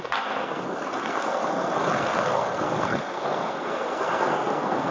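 Skateboard landing with a sharp clack about a third of a second in, then the urethane wheels rolling steadily over a smooth tiled floor.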